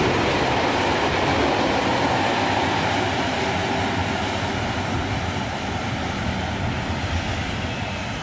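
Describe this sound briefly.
Train running on the rails, a loud rushing rumble that slowly fades.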